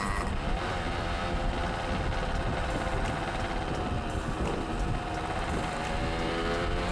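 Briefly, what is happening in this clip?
Yamaha RX-King two-stroke motorcycle engine heard from the rider's seat while cruising, with wind noise on the microphone.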